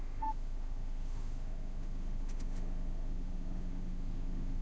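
Car engine idling with a steady hum, heard from inside the cabin. About half a second in, the Yaesu FT-857D transceiver gives one short beep as its TUNE button is pressed to start the ATAS-120A tuning cycle, and a few faint clicks follow a couple of seconds later.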